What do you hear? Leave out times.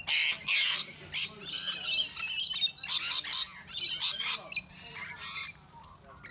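A mixed flock of sulphur-crested cockatoos and rainbow lorikeets squawking.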